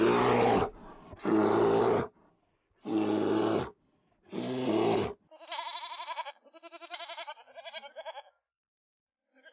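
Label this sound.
animal calls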